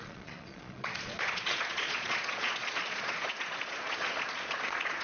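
Audience applauding, the clapping starting about a second in and carrying on steadily.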